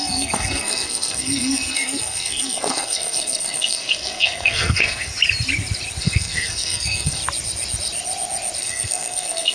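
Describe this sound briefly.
Marshland birds chirping and calling over a steady high-pitched insect buzz.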